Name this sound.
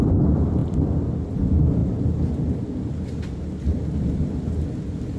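thunder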